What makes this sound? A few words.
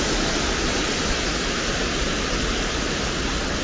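waterfall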